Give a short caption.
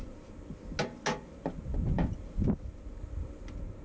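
A heavy wall-mounted defibrillator cabinet knocking and thumping against a wooden tongue-and-groove wall as it is lifted and pushed into position.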